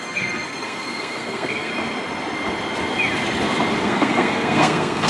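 Tosaden Heartram low-floor tram running past on street track, its rolling noise growing louder as it comes by. Sharp wheel clacks start near the end.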